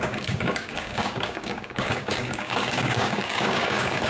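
Small plastic toy pieces being handled off to the side, a dense irregular run of light clicks and clacks.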